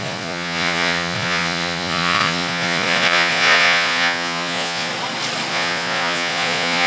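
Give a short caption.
Sound of a firefighting scene at a burnt-out poultry house: a steady rushing hiss that swells and eases, over a low engine hum, with indistinct voices.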